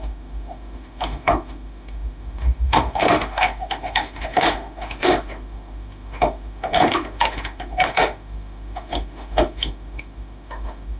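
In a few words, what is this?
knitting needles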